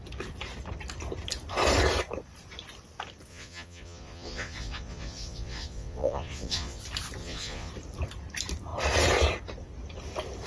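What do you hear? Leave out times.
Close-miked eating: wet chewing of rice and dal, with the soft squelch of fingers mixing rice and dal on a steel plate.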